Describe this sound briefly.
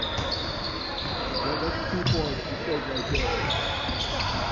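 Basketball game in a gym: the ball bouncing on the court amid spectators' and players' voices, echoing in the large hall.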